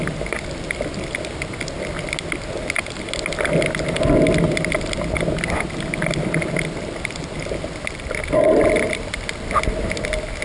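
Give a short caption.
Muffled underwater noise through a camera's waterproof housing: a faint crackle of small clicks throughout.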